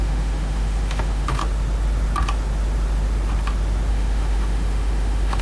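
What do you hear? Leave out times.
Keystrokes on a Fnatic Gear miniSTREAK keyboard with Cherry MX Silent Red switches, which are dampened linear switches.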